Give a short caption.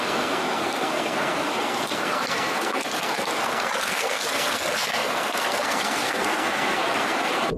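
Shallow stream rippling over gravel.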